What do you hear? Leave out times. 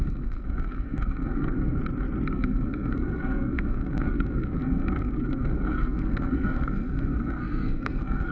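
Wind rush and road rumble picked up by a handlebar-mounted GoPro Hero3 on a moving road bike: a steady noise with frequent faint clicks from the bumpy ride.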